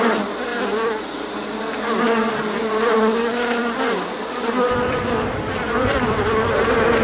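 A swarm of bees buzzing, several wavering drones overlapping. A low rumble joins about four and a half seconds in, with a couple of faint clicks.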